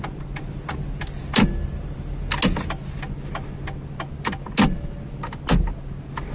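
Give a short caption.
Plastic clicks of an Opel Vectra B steering-column combination switch as its turn-signal and light stalks are flicked through their positions, a dozen or so sharp clicks at uneven intervals with lighter ticks between them. The switch is being tested after its worn contact pieces were repaired.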